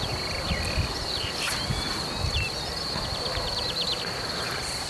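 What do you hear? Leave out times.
Open-air ambience of a riverside meadow: a steady high-pitched insect drone with scattered short animal chirps, a couple of sharp clicks and some soft low thumps.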